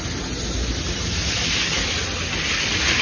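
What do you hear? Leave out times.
Steady hiss of running water spraying and splashing.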